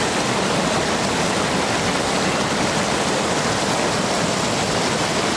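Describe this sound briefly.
Loud, steady rushing of a fast, rocky mountain stream.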